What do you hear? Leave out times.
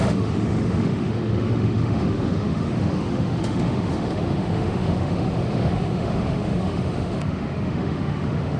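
Steady road and engine noise heard inside a car's cabin while driving on a motorway, a low rumble. The higher hiss drops away abruptly a few times.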